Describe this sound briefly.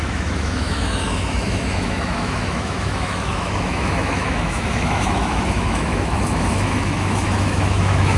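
City road traffic: cars driving along a cobbled street over a steady low rumble.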